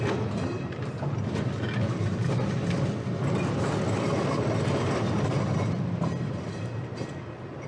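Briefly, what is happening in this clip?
Streetcar No. 6119 running along the track, its wheels clicking over the rail joints under a steady low rumble.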